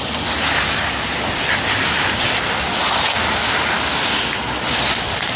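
Water from a garden hose spraying onto the soil and vegetable beds, a steady hiss and patter.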